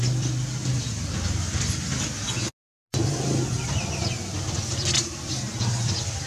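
A steady low engine hum that drops out for a moment just under halfway through, with faint high chirps over it.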